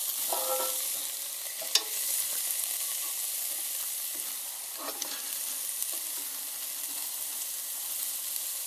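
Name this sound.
sizzling meat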